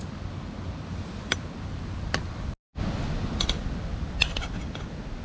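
Metal fork clinking and scraping against an aluminium camp cooker plate: several sharp, separate clinks over a steady background hiss. The sound cuts out completely for a moment about two and a half seconds in.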